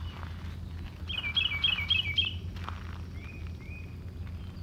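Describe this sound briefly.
Songbirds singing and calling.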